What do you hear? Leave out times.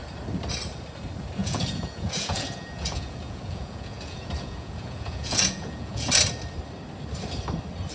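Narrow-gauge train rolling slowly: a low rumble with irregular clicks and clunks of wheels over rail joints and pointwork.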